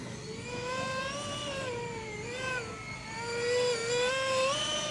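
Twin electric ducted fans of a Freewing Eurofighter RC jet whining in flight, the pitch wavering up and down with the throttle and stepping up sharply near the end.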